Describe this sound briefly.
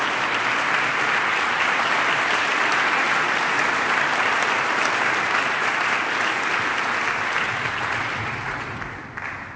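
Concert audience applauding.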